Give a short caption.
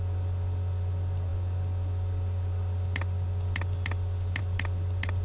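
Steady low electrical mains hum.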